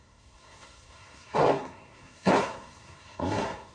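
Shovel scooping and tossing a pile of barley and corn feed mix, three rasping strokes about a second apart as the grain is turned over and thrown on top of the pile to blend it.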